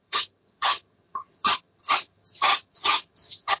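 Hand-pump spray bottle spritzing, about a dozen short hisses a third to half a second apart, coming quicker in the second half.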